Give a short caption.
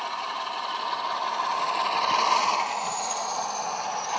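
ESU hifi DCC sound decoder in a model Class 47 diesel locomotive playing the engine running under power through the model's speaker.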